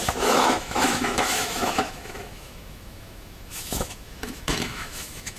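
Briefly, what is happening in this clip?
Paper instruction booklet handled and laid into a cardboard box.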